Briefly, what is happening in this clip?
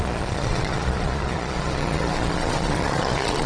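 Motorcycle on the move: heavy wind buffeting on the microphone over a steady engine hum.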